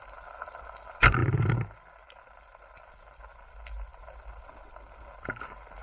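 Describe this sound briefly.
Underwater.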